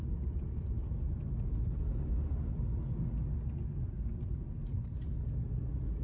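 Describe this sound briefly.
Steady low rumble of a moving car's engine and tyres heard from inside the cabin.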